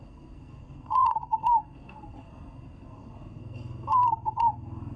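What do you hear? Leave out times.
Zebra dove (perkutut) cooing.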